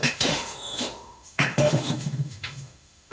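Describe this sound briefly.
Clinks and knocks of kitchen utensils against a stainless-steel mixing bowl as ingredients are handled and added.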